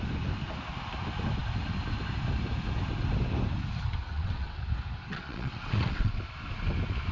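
Wind buffeting the microphone as a low, uneven rumble, with a few faint clicks about four to six seconds in.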